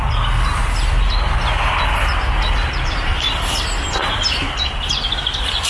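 Birds chirping over a steady outdoor hiss, with a sharp click about halfway through and a cluster of clicks near the end.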